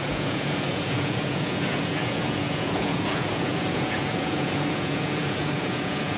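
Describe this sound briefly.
Horizon BQ-470 EVA hotmelt perfect binder running: a steady mechanical hum with occasional light clicks.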